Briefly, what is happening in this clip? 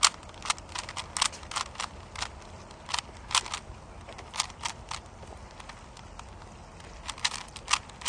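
A 3x3 Rubik's cube being turned one-handed.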